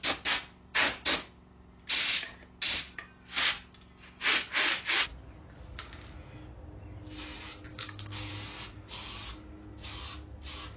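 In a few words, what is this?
air blow gun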